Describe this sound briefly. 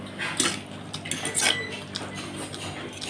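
Metal fork scraping and clinking against a plate while gathering noodles.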